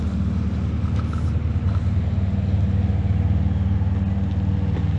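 Lawnmower engine running steadily in the background, a low even hum, with a single sharp click near the start.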